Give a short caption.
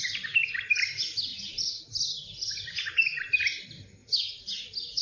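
Small songbirds chirping and twittering.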